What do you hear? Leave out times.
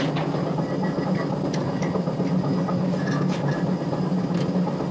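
Steady low machine hum with scattered light clicks and taps, as hands mash and gather crumbled chhena in a steel tray.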